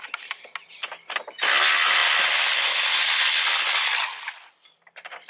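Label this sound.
electric ratchet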